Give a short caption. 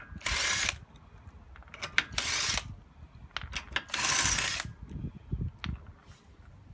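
A cordless impact wrench runs in four short bursts, one for each lug nut, loosening the nuts on a car's front wheel. Scattered clicks and clinks of the jack handle, the tool and the nuts come before and after the bursts.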